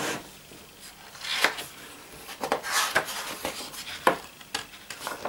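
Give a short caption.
Thick pages of a large hardcover photobook rustling and flapping as they are turned and the book is pressed open, in a series of short, separate rustles and taps.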